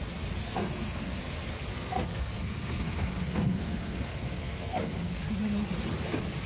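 Heard from inside a vehicle driving through floodwater in heavy rain: a loud, steady rushing of rain and water, with windshield wipers sweeping about every second and a half.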